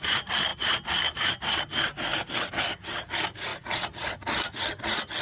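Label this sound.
hand saw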